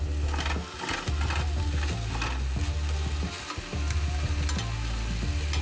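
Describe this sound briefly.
Ground turkey sizzling in a hot nonstick skillet, with a plastic slotted spatula chopping and scraping it against the pan in repeated short strikes.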